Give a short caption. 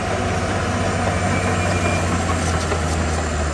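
Heavy diesel engine of earthmoving machinery running steadily.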